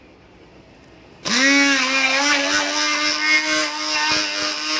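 Hand-held immersion blender switched on about a second in, its motor rising quickly in pitch to speed and then running steadily as it purées cut strawberries in a glass bowl. Before it starts, a couple of faint clicks of the metal blending head against the bowl.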